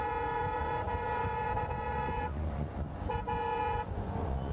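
A vehicle horn honking in traffic: one long blast of about two and a half seconds, then a short one about a second later. Underneath runs a steady low traffic rumble.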